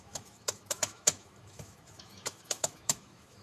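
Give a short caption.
Sharp, irregular clicks and taps, about fourteen in all, in uneven clusters.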